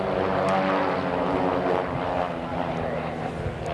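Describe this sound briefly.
Piston engines and propellers of two aerobatic biplanes flying in close formation, making a steady droning note. The pitch sinks slightly as they pass, and the sound fades somewhat as they pull up and climb away.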